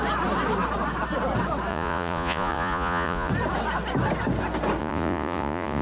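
Sitcom audience laughing at a punchline, a steady crowd laugh that thins in the second half, where a few sharp knocks come through.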